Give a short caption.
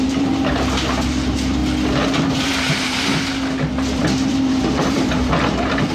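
Komatsu hydraulic excavator running steadily while its demolition attachment crunches and breaks concrete walls, with irregular cracks, knocks and rubble clattering down.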